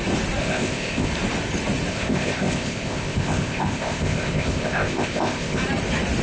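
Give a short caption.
A passenger train running at speed, heard from on board: a steady rumble of wheels on rails with scattered knocks and clatter.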